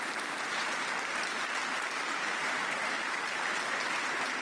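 Audience applauding: many people clapping steadily, a dense even patter of hands.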